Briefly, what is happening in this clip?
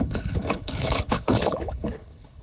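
Handling noise: small hard objects clattering and scraping.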